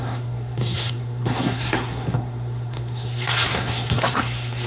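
Paper brochure pages being handled and turned, with two spells of rustling, one about a second in and a longer one past the middle, over a steady low hum.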